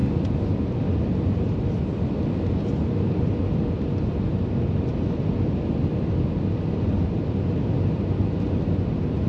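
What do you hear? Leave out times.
Airbus A320-232 cabin noise during landing: a steady low rumble of its IAE V2500 engines and rushing air, with a faint steady hum above it.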